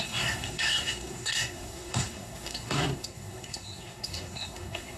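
A spoon scraping and knocking against a cooking pan, with half a dozen sharp metal clinks, the loudest about three seconds in. A faint sizzle of cooking food runs underneath, as cooked chanterelle mushrooms are transferred into the tomato sauce.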